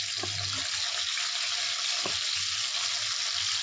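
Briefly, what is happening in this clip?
Diced carrots and green chillies sizzling steadily in hot oil in a wok as chopped tomatoes are tipped in, with a few light clicks of the metal skimmer and steel bowl against the pan.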